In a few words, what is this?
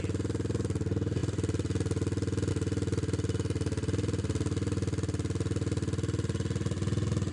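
motorcycle engine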